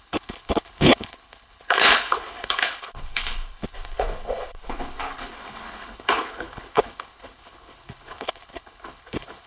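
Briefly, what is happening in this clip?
Handling noise as a black power cable and a plastic galaxy light projector are handled on a wooden table.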